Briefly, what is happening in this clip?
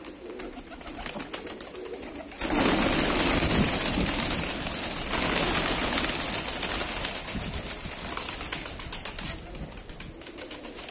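A flock of fighting pigeons cooing and stirring.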